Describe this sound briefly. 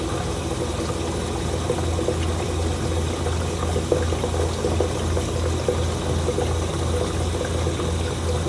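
Aquarium water circulation: a steady low pump hum under continuously trickling, pouring water.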